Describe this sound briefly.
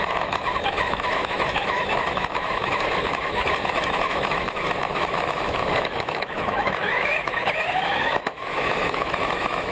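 A radio-controlled car's motor whining, rising and falling in pitch as the car speeds up and slows, over the steady rolling noise of its small tyres on asphalt, picked up from on board the car.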